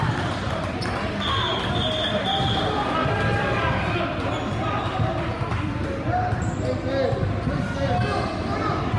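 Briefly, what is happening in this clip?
A basketball bouncing and dribbling on a gym floor, with players and spectators calling out across a large gym.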